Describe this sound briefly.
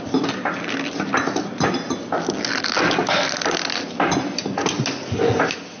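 Small collapsible fishing rod being worked by hand to collapse it.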